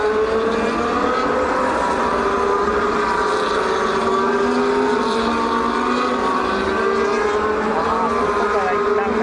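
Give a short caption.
Several Formula One cars' turbocharged V6 engines running at once on the wet circuit, their pitches wavering up and down as they rev and lift.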